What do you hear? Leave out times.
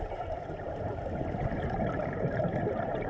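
Underwater sound of scuba diving: a steady bubbling, gurgling noise.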